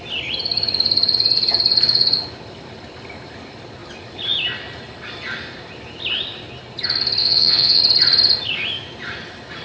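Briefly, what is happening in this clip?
A male canary singing.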